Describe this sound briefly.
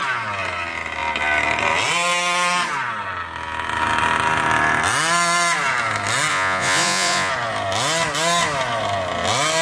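Large-scale RC truck's two-stroke petrol engine running very loud.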